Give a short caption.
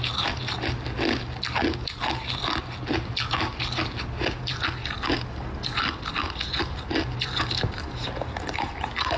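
Hard ice being bitten and chewed close to the microphone: a dense, irregular run of sharp crunches and cracks.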